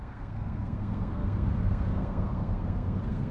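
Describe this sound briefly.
Low steady engine hum of a boat motor running nearby.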